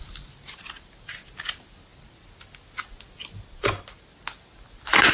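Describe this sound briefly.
Plastic crinkling and crackling as soft modelling clay is handled in plastic packaging: a piping bag squeezed and clay peeled out of a plastic tub.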